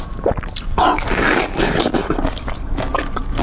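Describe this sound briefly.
Close-miked eating sounds: wet mouth clicks and chewing.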